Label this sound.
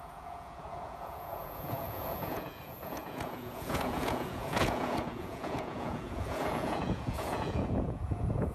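train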